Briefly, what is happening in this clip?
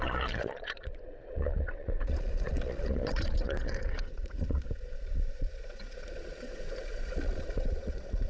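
Muffled underwater gurgling and bubbling from a submerged snorkeling camera.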